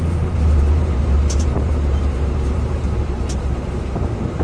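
Steady low drone of a car's engine and tyres on the road, heard from inside the cabin while driving, with two faint ticks about a second and a half and three and a half seconds in.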